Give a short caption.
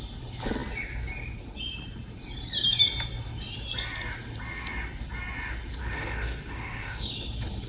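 Small songbirds chirping and trilling in a steady stream of calls, played from a garden-bird video through laptop speakers.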